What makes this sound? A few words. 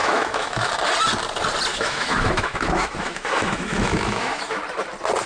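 styrofoam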